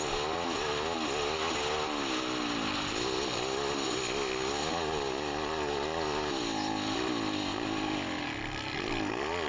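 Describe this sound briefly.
Motocross dirt bike engine heard up close from on board, revving up and down over and over as the rider accelerates and shifts around the track.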